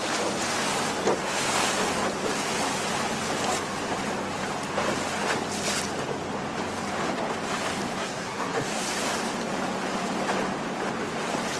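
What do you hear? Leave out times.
A small open boat under way: its motor runs steadily with a low hum beneath the rush of water along the hull, and wind buffets the microphone in repeated gusts.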